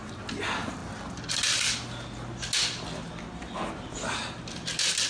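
A Belgian Malinois gripping and tugging on a trainer's padded bite suit: rustling and scuffling of the suit and paws on rubber matting, with three loud, sharp bursts of noise at uneven intervals.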